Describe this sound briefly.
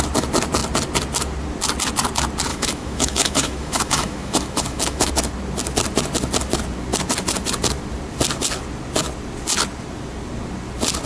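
A barbed felting needle stabbing again and again through wool into a burlap-covered felting base.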